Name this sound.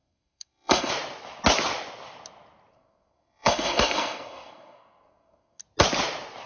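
pistol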